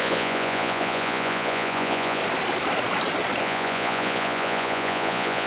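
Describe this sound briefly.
Shallow rocky stream running steadily over stones.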